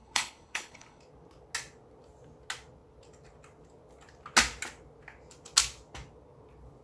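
Wire keycap pullers clicking and clacking against the shift keycap and keys of an HP GK100 mechanical keyboard as the keycap is pried off. About eight sharp, separate clicks at an uneven pace, the loudest about four and a half seconds in and just after six.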